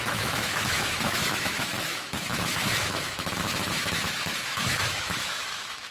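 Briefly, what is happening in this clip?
A dense fireworks barrage with firecrackers going off at ground level.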